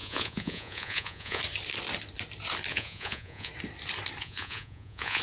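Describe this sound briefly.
Clear plastic packaging bag rustling and crackling irregularly as hands unwrap a toy suitcase and pull it out of its cardboard box.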